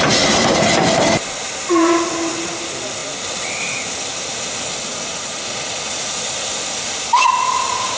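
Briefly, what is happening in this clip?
SR S15 class 4-6-0 steam locomotive passing close by with its train.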